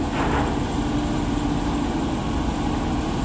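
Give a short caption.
Heavy tow truck engines running steadily under load as they winch an overturned box truck upright. A few short knocks sound through it.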